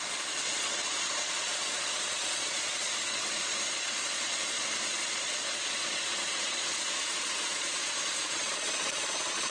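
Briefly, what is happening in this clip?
Bosch corded electric drill switched on and running steadily at speed, driving a lathe milling attachment's spindle and fly cutter.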